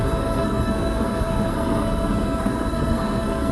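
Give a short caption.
1998 Haas VF-4 CNC vertical mill running, a steady whine of the spindle and drives over a low mechanical rumble.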